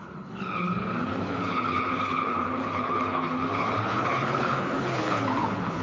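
Car tyres squealing steadily in a burnout over a revving engine, the engine pitch climbing about half a second in and dropping again later. The sound cuts off abruptly at the end.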